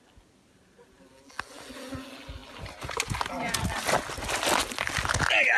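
Honeybees buzzing around an exposed wild comb, a faint hum that grows louder from about one and a half seconds in, with a few knocks from handling.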